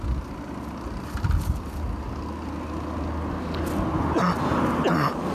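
Wind and rolling rumble of a bicycle being ridden along a road, with two loud coughs from the rider about four and four and a half seconds in.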